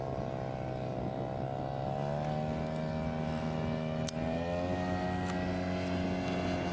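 Radio-controlled model of the Kyushu J7W Shinden, a pusher-propeller canard fighter, flying overhead: a steady propeller and motor drone whose pitch steps up a couple of times and dips briefly near the end. A brief sharp click about four seconds in.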